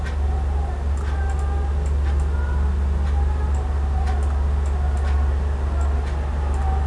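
Computer mouse clicking at irregular intervals, about once a second, as control points are selected and dragged, over a steady low hum.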